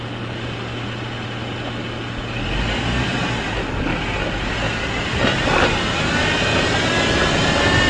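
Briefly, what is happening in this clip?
Jeep Wrangler JK engine idling steadily.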